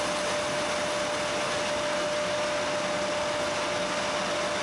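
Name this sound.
electric locomotive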